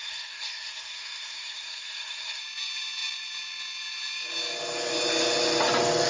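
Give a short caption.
Bandsaw running and cutting a curved arch out of a wooden board, a steady machine whine with the blade in the wood.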